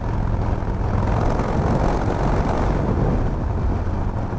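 Harley-Davidson Sportster 1200 Forty-Eight's air-cooled V-twin running at a steady cruising speed on the highway, under a constant rush of wind noise.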